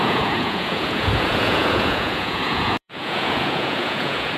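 Sea waves washing onto the shore, a steady rushing noise mixed with wind on the microphone. It cuts out for an instant about three seconds in, then carries on.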